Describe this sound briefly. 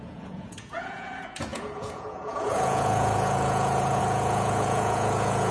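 Richpeace automatic template sewing machine.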